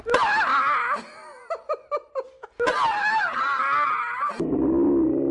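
A teenage girl screaming in fright at a jump scare: two long, high, wavering screams with a few short choppy cries between them, then a lower drawn-out wail near the end.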